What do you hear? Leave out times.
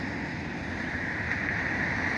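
Road traffic going by.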